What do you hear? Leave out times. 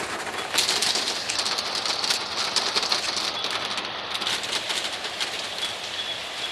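Heavy rain falling and splashing on surfaces.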